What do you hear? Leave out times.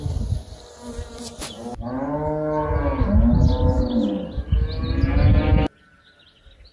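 Cattle mooing: several long, loud moos that rise and fall in pitch, starting and stopping abruptly.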